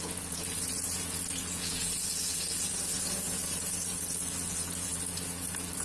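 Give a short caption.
Patti samosas deep-frying in hot oil.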